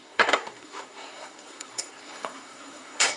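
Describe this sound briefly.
Hammer striking a metal flooring pull bar to knock luxury vinyl planks tight against each other. It comes as several runs of quick, sharp knocks.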